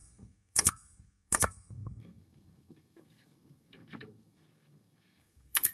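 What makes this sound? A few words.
cordless drill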